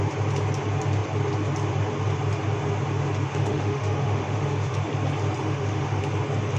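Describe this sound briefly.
Steady low mechanical hum, like a motor or fan running, with an even hiss over it.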